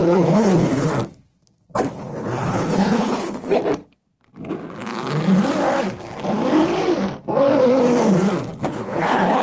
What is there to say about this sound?
Sound effects > Objects / House appliances
A recording of a medium suitcase zip being opened and closed. Fast and slow. Edited in RX11.
close, closing, opening, suitcase, unzip, zip, zipper